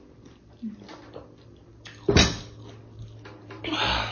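Chewing of dahi puri, crisp puris filled with yogurt, with one sharp louder bite about two seconds in and a brief rush of sound near the end.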